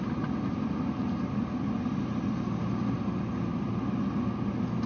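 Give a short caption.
Diesel engine of a JCB 3DX backhoe loader running steadily under load as it works its backhoe arm loading gravel into a tractor trolley, with a few sharp knocks.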